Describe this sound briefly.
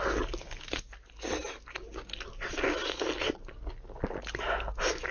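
Eating sounds: biting and tearing braised meat off a long bone and chewing it, a dense run of short sharp mouth clicks and bites.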